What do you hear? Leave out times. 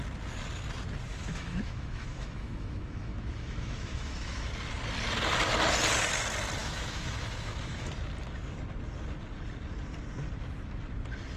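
Brushed-motor Losi Mini-JRXT 1/16-scale RC truck driving over dirt and grass in wind, with a steady wind rumble on the microphone.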